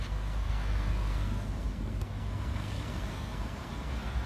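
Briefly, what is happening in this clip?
Outdoor street noise on a snowy city street: a steady low rumble of traffic.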